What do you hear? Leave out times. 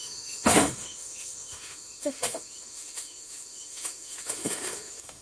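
Crickets and other night insects chirping in a steady chorus.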